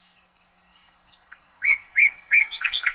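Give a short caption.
A small songbird singing in short phrases.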